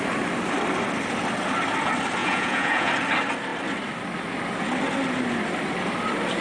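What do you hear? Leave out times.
Marion Model 21 electric shovel digging: its electric motors and gearing run with a steady whine and mechanical clatter.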